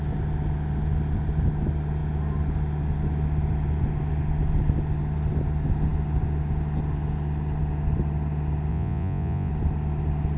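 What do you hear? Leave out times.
A vehicle engine running steadily with an even, low drone and no change in pace.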